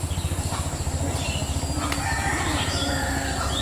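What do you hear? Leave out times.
Birds calling: many short chirps and calls scattered throughout, over a steady low hum and a thin, steady high-pitched tone.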